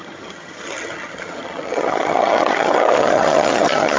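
Skateboard wheels rolling on street pavement, growing louder from about a second in, with a few sharp clicks in the second half.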